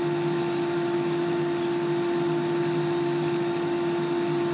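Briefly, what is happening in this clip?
VersaLaser laser cutter running while it engraves and cuts an acrylic panel.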